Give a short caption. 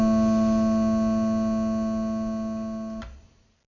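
A steady humming drone with several overtones, its lowest tone the strongest, slowly fading.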